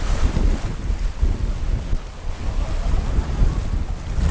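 Wind buffeting the microphone with a heavy, uneven rumble, over the wash of waves on the beach that swells near the end.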